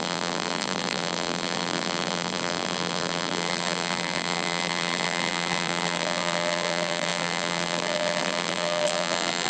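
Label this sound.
electric train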